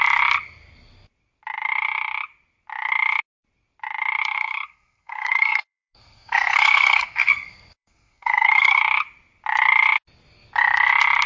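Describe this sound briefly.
Animal calls: a dense, continuous chorus of overlapping calls for a little over half the time.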